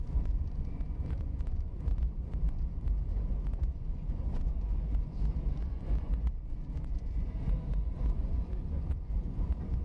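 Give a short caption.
Cabin noise inside an Airbus A320 moving on the ground after landing: a steady low rumble with a faint engine whine on a few held tones.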